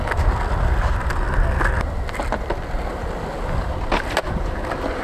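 Skateboard wheels rolling on a concrete skatepark surface, a steady rumble broken by several sharp clicks and knocks.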